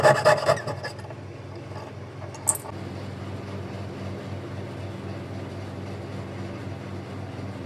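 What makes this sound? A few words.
piercing saw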